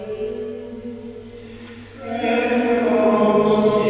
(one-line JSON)
{"title": "clervaux, abbey st. maurice, vesper", "date": "2011-08-02 19:18:00", "description": "Opening the chapelle door, the amplified sound of the priest choir celebrating the evening vesper (here to be heard in a short excerpt). In the background occasionally the openingan closing of the door.\nClervaux, Abtei St. Mauritius, Vesper\nÖffnen der Kapellentür, das verstärkte Geräusch vom Chor der Patren, die die Abendvesper feiern (hier in einem kurzen Ausschnitt). Im Hintergrund gelegentlich das Öffnen und Schließen der Tür.\nClervaux, abbaye Saint-Maurice, vêpres\nOuverture de la porte de la chapelle, bruit puissant de la chorale des pères qui célèbrent les vêpres (court enregistrement). Dans le fond, on entend par intermittence l’ouverture et la fermeture de la porte.\nProject - Klangraum Our - topographic field recordings, sound objects and social ambiences", "latitude": "50.06", "longitude": "6.02", "altitude": "450", "timezone": "Europe/Luxembourg"}